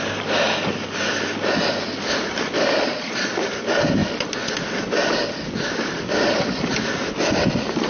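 Mountain bike rolling over a rocky dirt singletrack: tyres crunching on loose stones and the bike rattling, with a few harder knocks from bumps, wind noise on the microphone, and the rider breathing hard.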